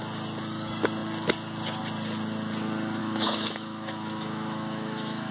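A steady, low-pitched motor drone, with a few sharp clicks and a brief rustle about three and a half seconds in.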